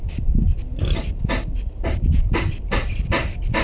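Rapid breathy panting close to the microphone, about three breaths a second, over a steady low rumble.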